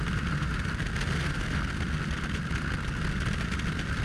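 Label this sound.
wind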